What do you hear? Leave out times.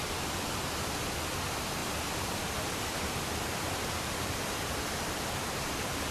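Steady, even noise that spreads from deep to very high pitch without any change: the masking bed of a subliminal audio track.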